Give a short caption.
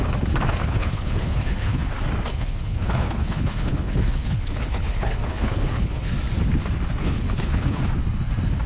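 Mountain bike ridden fast down a dirt trail.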